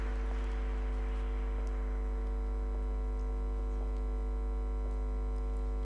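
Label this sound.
applause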